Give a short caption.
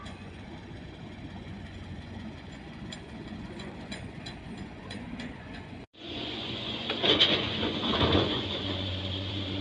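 Heavy construction machinery and trucks: diesel engines running steadily.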